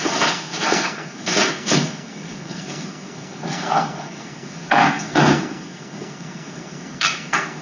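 Kitchen handling sounds from a bowl and utensils on a wooden worktop: soft rustling and scraping at first, then sharp knocks, the loudest a pair about four and a half seconds in and a fainter pair near the end.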